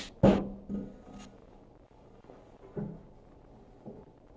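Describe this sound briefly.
Large thin metal stock-pot lids being handled and fitted together.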